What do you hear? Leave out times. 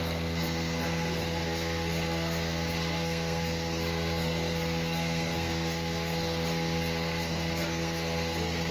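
Bucket milking machine running: the steady hum of its vacuum pump, with a faint regular ticking of the pulsator.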